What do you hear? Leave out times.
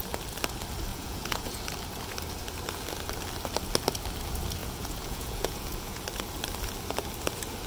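Rain falling steadily on a hail-covered yard, an even hiss with irregular sharp ticks of drops and hailstones striking.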